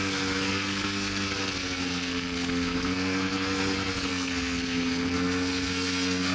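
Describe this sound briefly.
Arctic Cat Wildcat side-by-side's engine running steadily as it drives across rough stubble, heard from onboard.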